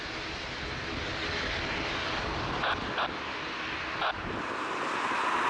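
Jet engines of a Boeing 787 Dreamliner airliner on final approach: a steady rumble that grows louder in the last second or so, with a higher whine coming in as the plane nears.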